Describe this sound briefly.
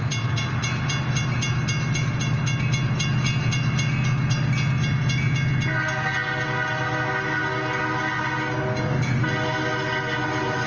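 Diesel freight locomotive sounding its multi-chime air horn in a series of long and short blasts for a grade crossing, over the steady low rumble of its engine. Between the horn sequences, the crossing signal's bell ticks rapidly and evenly.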